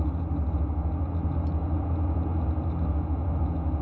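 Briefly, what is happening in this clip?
Steady, deep in-flight cabin noise of a Boeing 737-800 heard from a window seat beside the wing: the even drone of its CFM56-7B turbofan engines and the rush of air past the fuselage.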